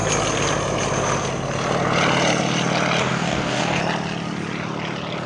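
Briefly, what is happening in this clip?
Pitts Model 12 aerobatic biplane's nine-cylinder radial engine and propeller running hard during a pass.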